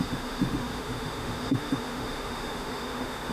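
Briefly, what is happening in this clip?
Insects chirping in a steady, even high-pitched pulse.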